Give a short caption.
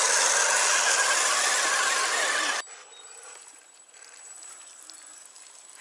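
Electric motor and gear whine of a radio-controlled scale 4x4 truck driving through deep mud, mixed with the noise of its tyres churning the wet mud.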